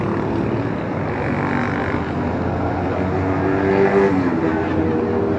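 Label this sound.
motorcycle engine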